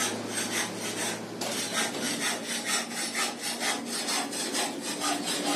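Rasping strokes of a hand tool worked back and forth on exhaust pipe, quick and even at about three a second, with a short break about one and a half seconds in.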